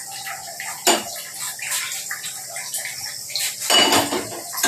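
Steel kitchenware clinking and knocking: small steel bowls and a pan handled on a gas stove, a few scattered sharp clinks with the loudest cluster about three and a half seconds in and another near the end.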